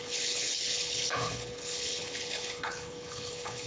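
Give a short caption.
Roasted niger seeds and dried red chillies poured from a steel pan into a steel mixer-grinder jar, with a wooden spatula pushing them over the rim. The sound is a dry, hissing rattle of seeds that swells and fades, with light scrapes and taps of the spatula on steel.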